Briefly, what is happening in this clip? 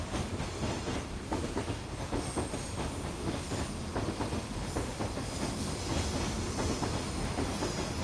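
A JNR DD51 diesel-hydraulic locomotive hauling a freight train passes.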